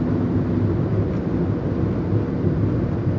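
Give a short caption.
Steady low car engine and road hum heard inside the car's cabin.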